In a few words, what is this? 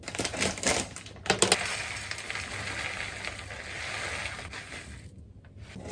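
pouring oats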